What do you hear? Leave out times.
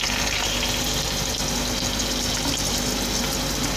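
Batter-coated chicken fillet pieces frying in oil in a pan, a quiet sizzle with scattered small crackles; the oil is on medium heat and only moderately hot.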